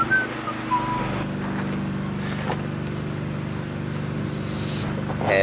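Steady low hum of an idling engine, with brief voices near the end.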